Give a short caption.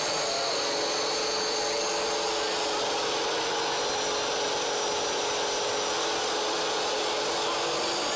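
Triple-turbocharged diesel engine in a Ford Mustang running hard under acceleration, loud.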